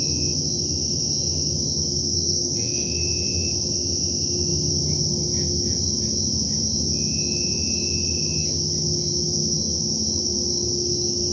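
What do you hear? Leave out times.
A steady high-pitched insect chorus, with shorter, lower chirps starting and stopping throughout. Beneath it runs a low, steady rumble with a faint hum, the industrial production noise the uploader complains of as a disturbance.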